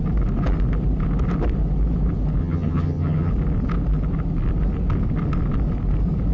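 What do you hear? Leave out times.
Wind buffeting the microphone of an action camera riding along on a moving bicycle: a steady low rumble mixed with tyre and road noise and scattered small ticks.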